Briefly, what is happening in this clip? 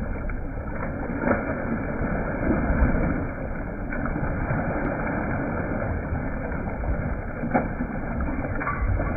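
A Newfoundland dog wading and shaking itself off in a shallow river, with the sloshing and spattering water slowed down several times. It comes out as a deep, muffled wash of water with scattered small pattering ticks.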